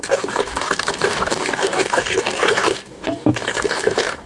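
Water poured from a plastic bottle into a metal cooking pot of sliced onion, a steady splashing trickle that drops off about three seconds in. A single sharp knock follows.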